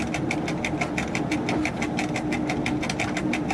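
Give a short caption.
Diesel train's engine running steadily, heard inside the driver's cab as it travels along the line: a continuous drone with a fast, even pulse.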